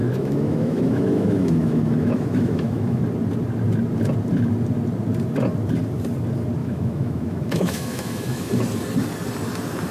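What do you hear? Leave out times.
Inside the cabin of a Volkswagen MKV GLI on the move: the steady drone of its turbocharged four-cylinder and resonator-deleted exhaust over road noise.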